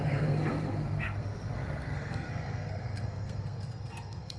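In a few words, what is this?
dog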